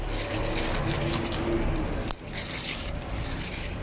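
Scissors snipping chili leaves: one sharp snip about halfway through, otherwise only faint background sound.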